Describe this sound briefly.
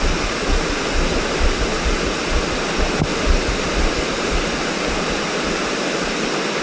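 Steady rush of flowing creek water.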